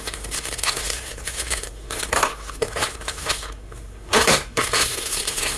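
Clear plastic bags holding plastic model-kit sprues crinkling and crackling as they are handled and lifted out of the kit box, in uneven bursts, loudest about two-thirds of the way in.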